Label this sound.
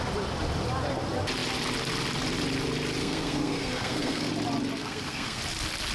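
frying oil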